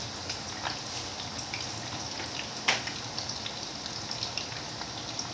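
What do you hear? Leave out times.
Pork meat patties frying in hot oil in a frying pan: a steady sizzle with many small crackles and a few sharper pops.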